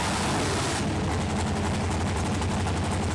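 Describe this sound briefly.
Drag car engine held at high revs through a long burnout, so loud close up that the recording distorts.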